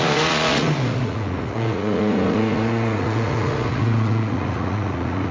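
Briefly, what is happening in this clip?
Lancia Delta HF Integrale Evoluzione's turbocharged 2.0-litre four-cylinder with a straight-pipe exhaust, accelerating hard with the revs climbing and dropping at each gear change.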